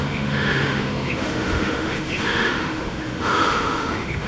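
A person breathing heavily, with a soft breath sound about once a second.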